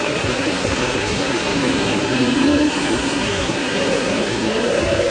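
Airbus A320neo airliner's jet engines running loud: a steady rushing noise with a few humming tones that drift slightly in pitch.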